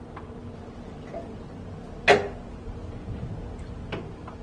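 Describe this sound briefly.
Small objects being picked up and set down on a bathroom vanity countertop: a few sharp clacks.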